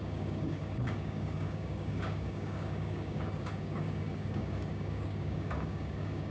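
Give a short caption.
Indesit IDC8T3 condenser tumble dryer running: a steady hum from the motor and turning drum, with irregular light clicks and knocks scattered through it.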